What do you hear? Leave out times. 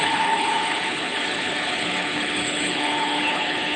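JIYU CNC nesting router cutting a melamine-faced panel: the spindle and dust extraction make a loud, steady rushing noise.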